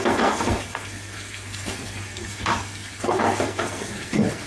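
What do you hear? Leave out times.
Gas hob burner hissing steadily over a low hum, with scattered knocks and clinks of dishes and utensils.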